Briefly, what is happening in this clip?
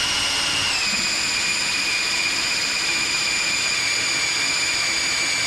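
Drill running steadily, its 1/8-inch pilot bit boring into a steel ball-joint rivet at deliberately low speed.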